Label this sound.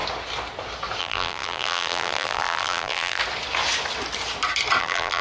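hand tools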